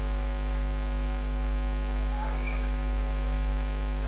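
Steady electrical mains hum with a ladder of overtones and a thin constant high whine. A few faint, brief gliding sounds come through about two seconds in and again near the end.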